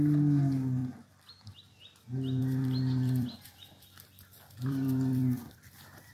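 A bull lowing three times: deep, drawn-out moos of about a second each, the last one the shortest.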